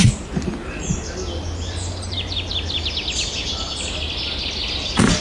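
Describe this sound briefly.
Songbirds chirping and trilling continuously.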